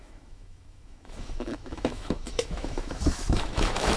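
Packaging being handled while items are dug out of a box: light knocks and clicks from about one and a half seconds in, then crinkling and rustling that grows louder toward the end.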